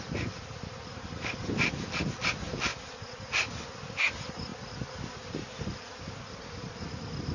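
Honeybees buzzing around an opened hive, a dense steady hum of many bees, with wind rumbling on the microphone and a scatter of short clicks in the first half.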